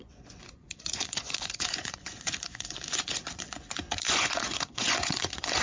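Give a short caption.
Foil MetaZoo Seance booster pack being torn open and crinkled in the hands, in two spells of rustling with a short pause between them.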